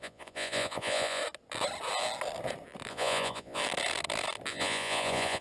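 Rough, scratchy rustling noise on a body-worn camera's microphone, dropping out briefly several times and quieter near the end.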